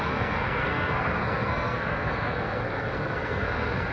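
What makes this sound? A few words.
dredger engine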